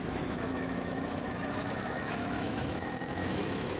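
Street traffic noise, vehicles running on the road, with a sharp click about two seconds in and a hiss growing louder near the end.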